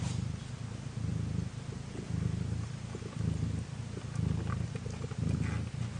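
Domestic cat purring softly while nursing her kittens, a low buzz that swells and eases about once a second with each breath.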